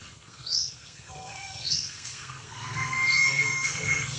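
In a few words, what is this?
bird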